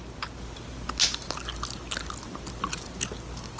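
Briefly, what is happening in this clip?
Close-up mouth sounds of chewing gum, with sharp wet snaps and pops.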